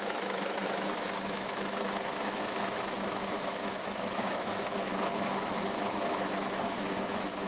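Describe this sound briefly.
AgustaWestland AW139 twin-turbine rescue helicopter hovering with its winch cable down: a loud, steady rotor and engine sound with a constant high turbine whine.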